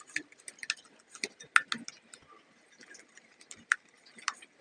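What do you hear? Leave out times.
Whisk beating egg and sugar in a glass bowl.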